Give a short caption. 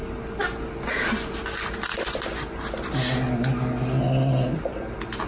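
A cat eating a snack: a run of small clicks and crinkles.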